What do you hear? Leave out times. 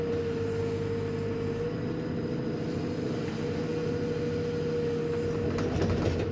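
Hidromek HMK 102S backhoe loader running steadily while the backhoe arm digs, heard from inside the cab.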